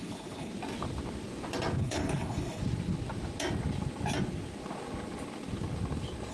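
Metal tongs and a fork clinking and scraping against a stainless steel pan while wet wool is lifted and turned in hot dye water. A few sharp clinks come about one and a half, two, three and a half and four seconds in, over a steady low background.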